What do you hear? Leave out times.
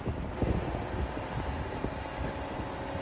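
Merlo telehandler's diesel engine running under load while its hydraulics raise the telescopic boom and bucket to full height, with a steady hydraulic whine over the engine.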